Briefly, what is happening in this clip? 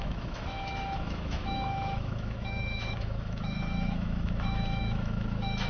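Pickup truck reversing slowly.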